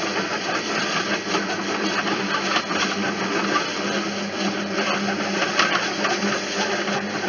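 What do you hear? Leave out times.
Monsieur Cuisine Connect kitchen robot running steadily on speed 3, warming to 37 °C as it stirs the bread ingredients to activate fresh yeast, with a constant low hum. The unit shakes on the worktop because its suction feet won't hold.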